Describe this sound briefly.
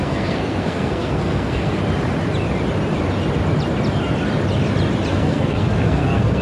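Outdoor night ambience: a steady hiss with many short, high chirps or calls scattered throughout, some coming in quick clusters.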